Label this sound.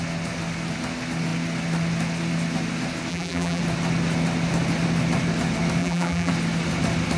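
outboard motor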